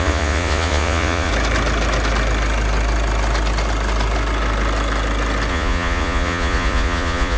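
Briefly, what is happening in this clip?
VW TDI diesel engine running at idle with a loud metallic rattle and knocking from the engine and gearbox, the noise of a failing dual-mass flywheel.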